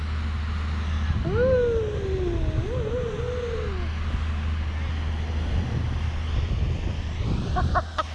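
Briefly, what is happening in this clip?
Wind buffeting the microphone of a handheld camera on a parasail in flight: a steady low rumble and rush.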